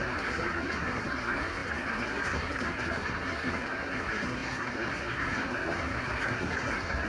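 Water running steadily from a tap into a bubble-filled bathtub, filling the tub.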